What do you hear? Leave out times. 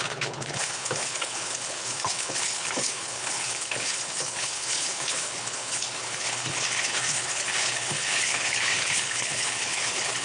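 Spaghetti, salami slices and onion sizzling in a ceramic frying pan, stirred with a wooden spatula that scrapes and knocks against the pan now and then.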